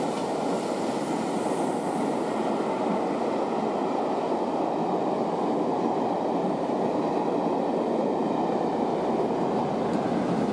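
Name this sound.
steam train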